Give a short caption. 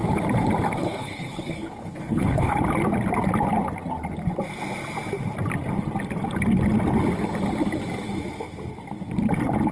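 Scuba divers' breathing heard underwater.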